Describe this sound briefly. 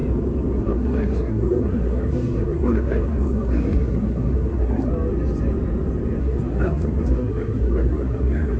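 Steady, loud cabin noise of an airliner in flight, a constant deep rumble of engines and rushing air, with indistinct passenger voices in the background.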